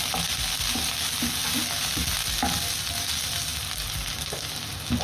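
Sliced red onion and garlic sizzling in hot oil in a non-stick wok, stirred with a wooden spatula that scrapes and taps against the pan now and then.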